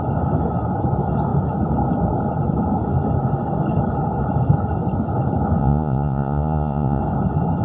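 Steady, muffled rush of stream water picked up by a camera submerged in the current, dull and low with no distinct events.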